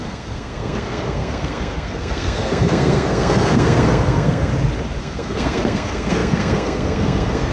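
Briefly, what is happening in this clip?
Small Mediterranean Sea waves washing in over a sandy shallow and against a rock jetty.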